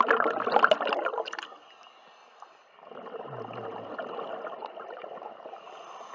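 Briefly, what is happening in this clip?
Scuba diver breathing through a regulator underwater.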